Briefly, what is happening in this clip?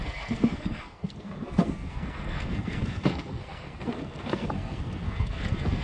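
Wind buffeting the microphone in gusts, with choppy sea slapping and splashing against the hull of a jetski.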